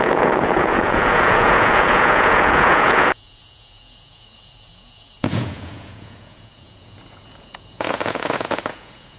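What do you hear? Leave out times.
Aerial firework shells bursting: a bang.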